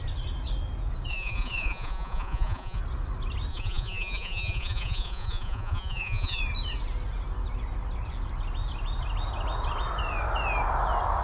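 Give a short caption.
Wild songbirds calling in the background.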